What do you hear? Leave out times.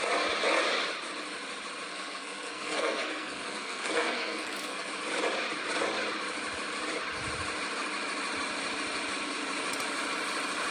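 Ducati Panigale V4S's 1103 cc V4 engine idling steadily just after a cold start.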